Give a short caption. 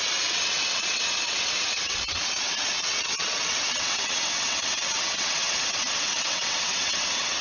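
Steady, loud hiss of steam escaping from a homemade rocket-stove steam boiler running under pressure.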